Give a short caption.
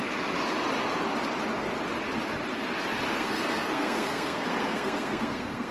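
Steady rush of wind buffeting the microphone of a handlebar-mounted camera while riding an e-bike along a road, mixed with tyre and road noise.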